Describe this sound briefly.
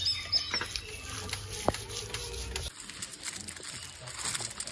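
Hands rubbing and smearing thick wet masala paste into the scored skin of a whole mahi mahi on a banana leaf.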